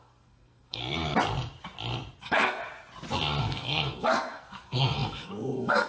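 Husky vocalizing in a run of calls starting about half a second in, with four sharp, loud barks among them.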